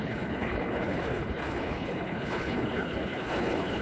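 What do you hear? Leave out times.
R160 subway trains running through an underground station: a steady rumble of wheels on rails throughout.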